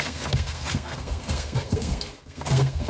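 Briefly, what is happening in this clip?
Crumpled brown kraft packing paper rustling and crackling, with knocks of a cardboard box being handled.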